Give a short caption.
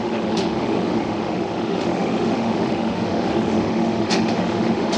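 Tram running along its track, a steady rumble of wheels and running gear with brief sharp clicks scattered through it.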